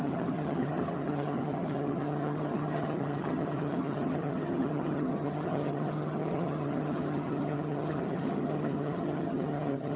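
Small open-carriage tourist train running steadily along its track: a continuous engine and rolling rumble.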